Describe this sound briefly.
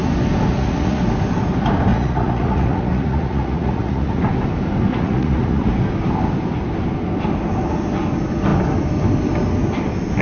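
Düsseldorf Airport SkyTrain (H-Bahn) suspended monorail car running along its overhead guideway, heard from inside the car. Its running gear makes a steady rumble that rises and falls only slightly.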